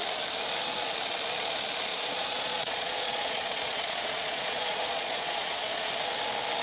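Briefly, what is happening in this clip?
Angle grinder running steadily against a glued-up wood blank spinning on a wood lathe, a loud whine with a cutting hiss as it shapes the wood.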